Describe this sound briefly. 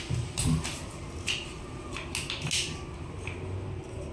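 Crinkly crackling handling noise in irregular bunches, with a couple of light knocks.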